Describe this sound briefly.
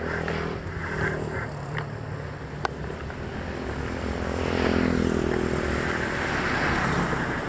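Road traffic passing close by on the bridge roadway: engine and tyre noise from cars, a small truck and motorcycles.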